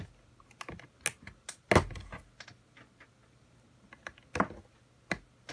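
Irregular clicks and knocks of a USB cable being plugged into a FrSky Taranis Q X7 radio transmitter and the radio being handled, with one louder knock about one and a half seconds in.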